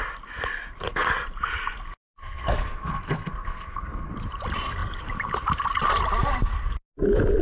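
Water gurgling and sloshing with many scattered sharp clicks and knocks, and a faint steady tone through the middle part. The sound cuts out abruptly twice, then comes back louder.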